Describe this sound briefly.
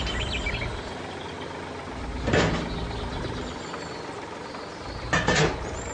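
Small plastic toy parts and a metal pin being handled and fitted together: scattered sharp clicks and knocks, about six of them, over a steady low hum that cuts out now and then.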